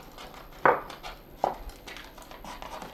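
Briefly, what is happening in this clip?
Point of a pair of scissors jabbing into the top of a paperboard juice carton to pierce a hole.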